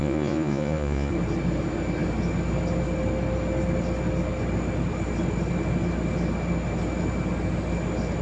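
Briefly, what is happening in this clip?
Solaris Urbino 18 III articulated city bus standing still with its drive and on-board systems running, heard from inside near the front: a steady hum with several constant tones.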